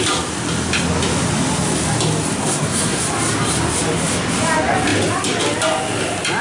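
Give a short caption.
Egg fried rice being stir-fried in a steel wok over a gas flame: steady sizzling, with a metal ladle repeatedly scraping and clinking against the wok as the rice is tossed.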